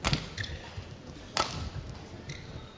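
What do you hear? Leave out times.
A long badminton rally.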